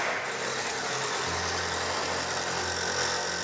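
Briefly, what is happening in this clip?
A machine running steadily.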